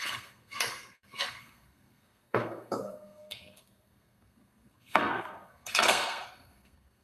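A hand seasoning grinder twisted over a bowl in three short grinding bursts. Then a knife knocks on a wooden cutting board, with the two loudest strokes near the end as a lemon is cut through.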